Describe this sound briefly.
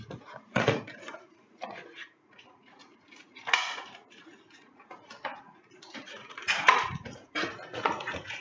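Cardboard packaging being handled by hand: short irregular scrapes, rustles and light knocks as the box is opened and a boxed plastic toy in its cardboard tray is moved about.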